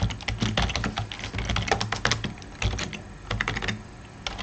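Typing on a computer keyboard: a run of quick, irregular key clicks, with a short lull about three seconds in before a few more keystrokes.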